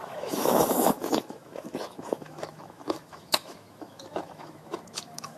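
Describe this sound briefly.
Close-miked eating sounds: biting, crunching and chewing on spicy noodles and vegetables, with many small sharp clicks.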